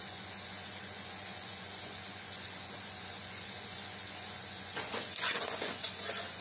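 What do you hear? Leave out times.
Chicken jalfrezi curry sizzling in a pan, with three spells of a utensil stirring and scraping against the pan, over a steady low hum.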